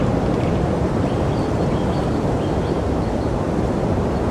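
Low, steady outdoor background hiss with a few faint, short high chirps scattered through it.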